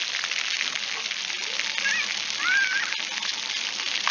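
Splash pad water jets spraying and spattering onto wet concrete: a steady hiss, with a louder gush of water near the end. Two short high-pitched wavering calls are heard about halfway through.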